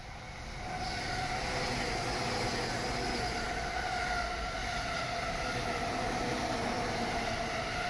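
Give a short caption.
E531 series electric commuter train passing through a station at high speed without stopping.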